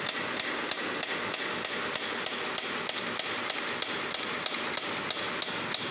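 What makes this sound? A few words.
hammer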